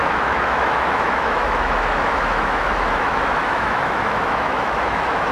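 Busy city street traffic: a steady, even wash of car engine and tyre noise, with no single vehicle standing out.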